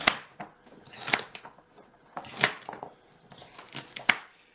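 Chef's knife chopping carrots on a plastic cutting board: a series of sharp knocks as the blade hits the board, roughly one a second and unevenly spaced.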